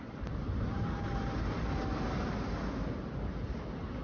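Ocean surf breaking and washing up the beach, a steady loud rush, with wind buffeting the microphone.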